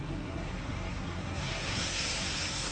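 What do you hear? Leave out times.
Truck repair shop noise.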